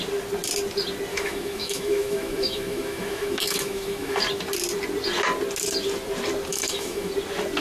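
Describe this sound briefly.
Mini Cooper S N14 engine turned over slowly by hand at the crankshaft, with the valve cover off, to check that the cam timing stays on its marks. Many irregular clicks from the camshafts, timing chain and turning tool, with three louder knocks.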